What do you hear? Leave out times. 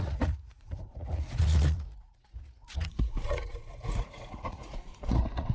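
A GoPro being handled by African wild dogs, heard on its own microphone.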